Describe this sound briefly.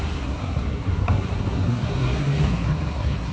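Busy city road traffic beside a sidewalk: a continuous mix of passing cars, motorcycles and buses.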